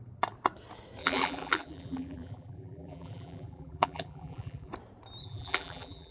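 Cheston 12-volt cordless drill-driver driving a screw into a block of hardwood: a low steady hum with several sharp clicks and knocks from the bit and the wood.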